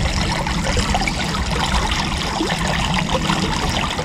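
Shallow stream running steadily over gravel, with a low rumble underneath.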